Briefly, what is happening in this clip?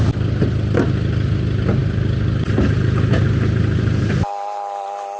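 An engine idling steadily with a low hum.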